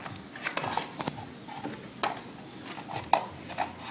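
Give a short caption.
Scissors cutting through a thin cardboard box: a string of short, sharp snips at irregular intervals.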